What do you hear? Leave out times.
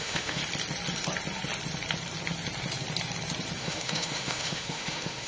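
Sabudana pakoras deep-frying in hot oil in a kadhai: a steady sizzle with small crackles as they are turned with a slotted ladle.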